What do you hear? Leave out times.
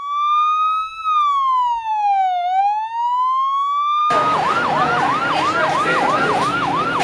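Emergency vehicle siren.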